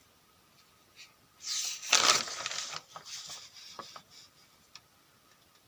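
Paper rustling as a notebook page is turned: a rush of about a second and a half, then a few small crinkles and clicks.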